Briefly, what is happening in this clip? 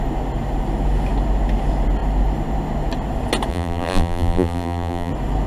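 Steady low rumble of a car's engine and road noise, picked up by a dashcam inside the cabin.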